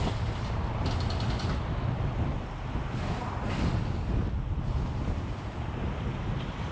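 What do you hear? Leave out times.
Steady highway traffic and road noise heard from a moving vehicle, with a low engine rumble.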